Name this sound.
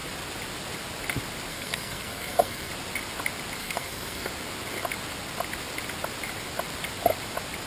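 underwater clicks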